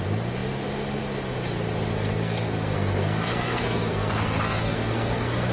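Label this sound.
freight train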